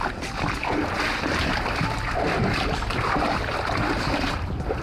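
River water splashing irregularly, the kind of surface splashing a hooked trout makes while it is being played towards the net.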